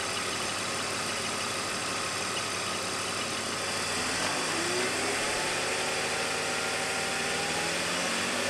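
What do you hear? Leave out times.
BMW car engine idling.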